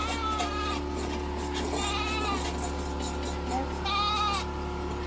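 Sheep or goats bleating: three high, quavering calls about two seconds apart, the last the loudest.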